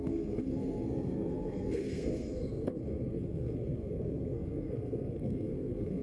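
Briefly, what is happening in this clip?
Freight train rolling slowly through a yard during shunting, with a steady low rumble from the wheels on the rails.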